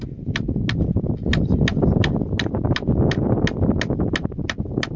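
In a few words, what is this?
clicking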